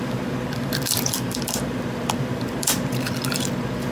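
Roasted seaweed snack sheet being bitten and chewed: a run of short, crisp crunches about a second in, and one sharper, louder crunch near three seconds in.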